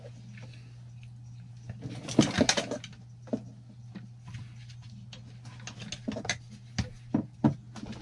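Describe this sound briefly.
Scattered clicks and knocks of hand tools and metal parts being handled.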